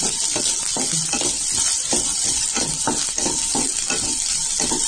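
Chopped coconut pieces sizzling in coconut oil in a non-stick pan, stirred with a spatula that scrapes the pan in quick repeated strokes.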